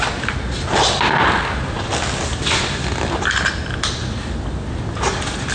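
Scattered small clicks and rattles of pressure washer quick-connect nozzle tips and fittings being handled and fitted to the wand, with a louder clatter about a second in.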